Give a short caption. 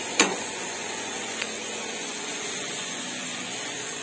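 Suzuki Every DA64V's 660 cc K6A turbo three-cylinder engine idling steadily after its first start in a month.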